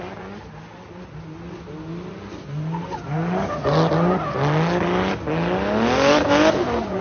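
Drift car's engine revving in short, repeated rising sweeps as it is held on the limiter through a slide, with tyres screeching. It grows louder from about two and a half seconds in.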